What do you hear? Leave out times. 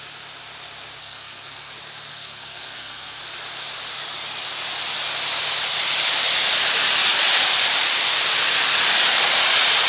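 Heavy rain pouring down, with tyres hissing through water on a wet road as several cars pass.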